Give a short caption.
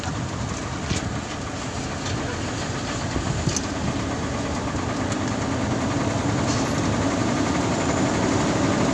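Truck engine and road noise heard from inside the cab as the truck comes out of a turn and picks up speed on a straight road. It is a steady rumble that grows gradually louder.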